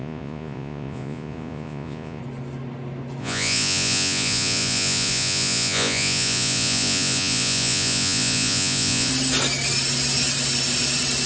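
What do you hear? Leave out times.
Electric drill running steadily, spinning an electric motor's armature in a homemade turning rig while its scratched shaft is sanded clean.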